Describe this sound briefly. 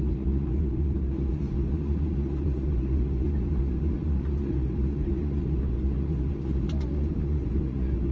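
Cabin rumble of a Boeing 737-800 taxiing, its CFM56-7B engines running at low thrust with a deep, steady drone.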